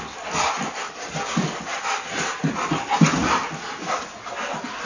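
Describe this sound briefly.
A German Shepherd and an Akita play-fighting: panting, with scuffling of paws and bodies in irregular bouts.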